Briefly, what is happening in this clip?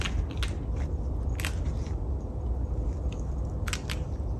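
Bark or dry wood being pried and broken off a standing dead tree by hand: a series of short, irregular crunching cracks.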